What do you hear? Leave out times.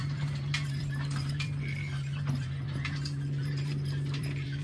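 Percheron draft horse team walking in harness pulling a wooden-wheeled wagon: scattered clinks and rattles of harness and trace chains and the wagon, with hoof falls.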